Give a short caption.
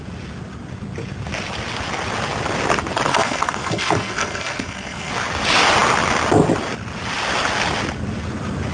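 Hissing spray from an aerosol can of whipped cream, in long swelling bursts, with a few sharp clicks in between.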